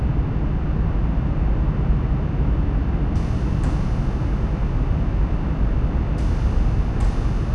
Oberbilk, Düsseldorf, Deutschland - Düsseldorf, tanzhaus nrw, main stage
At the empty main stage hall of the tanzhaus nrw. The sound of the ventilation and the electric lights.
This recording is part of the exhibition project - sonic states
soundmap nrw - sonic states, social ambiences, art places and topographic field recordings
soundmap nrw - social ambiences, sonic states and topographic field recordings